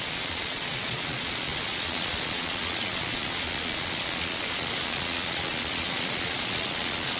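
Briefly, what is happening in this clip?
Strong wind blowing through bamboo, a steady rushing hiss of leaves with a low, uneven rumble of gusts underneath.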